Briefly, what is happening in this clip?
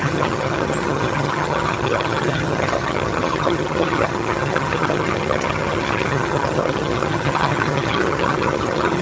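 Shallow river water running steadily over its bed.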